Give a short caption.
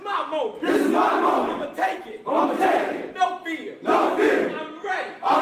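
A football team shouting a repeat-after-me chant: one man calls out a line and the players shout it back together, turn after turn in quick succession.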